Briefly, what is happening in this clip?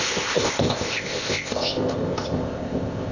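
Metal ladle clanking and scraping against a steel wok as lo mein noodles are tossed over a high flame, with a steady sizzle underneath.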